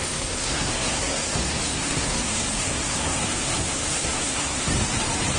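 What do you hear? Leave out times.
Muddy runoff water pouring over an eroded earth bank into a gully: a steady, loud rushing splash of falling water.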